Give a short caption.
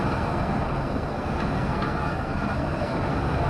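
Steady road and engine noise inside a lorry's cab at motorway cruising speed, an even mix of tyre noise and low engine drone that does not change.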